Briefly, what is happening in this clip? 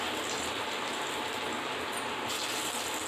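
Masoor dal and moringa-leaf pakodis deep-frying in hot oil in an iron kadhai: a steady sizzle with occasional crackles from the bubbling oil.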